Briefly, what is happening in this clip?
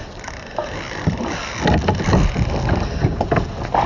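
Water lapping around a plastic pedal kayak, with scattered clicks and knocks as the baitcasting rod and reel are worked against a hooked fish.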